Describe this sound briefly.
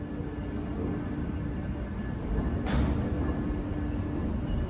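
An Amtrak passenger train, Siemens ALC-42 Charger locomotive trailing, rolling out of an underground station platform: a low rumble with a faint steady hum that grows louder.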